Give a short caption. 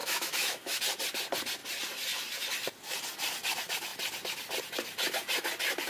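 Cotton cloth rubbing over the shell cordovan leather of an Alden 990 shoe, working in cleaning lotion: continuous quick back-and-forth strokes with a few brief pauses.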